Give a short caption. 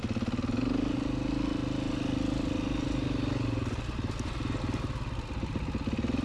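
Single-cylinder four-stroke dirt bike engine running under way, its revs rising and falling several times as the throttle opens and closes.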